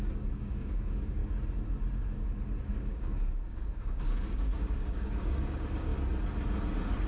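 1971 Chevrolet C50 truck engine running as the truck pulls away in a low gear, heard from inside the cab. The sound dips briefly about three and a half seconds in, then comes back fuller and louder.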